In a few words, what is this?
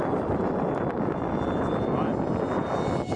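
RC jet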